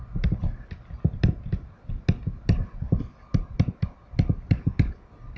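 Pen stylus tapping and clicking on a tablet screen while words are handwritten: a string of sharp, uneven ticks, about three or four a second.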